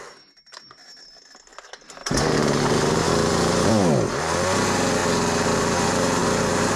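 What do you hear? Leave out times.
Craftsman 36cc Poulan-built two-stroke chainsaw engine revving up and down again and again.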